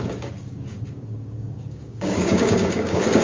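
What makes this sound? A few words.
sewing machine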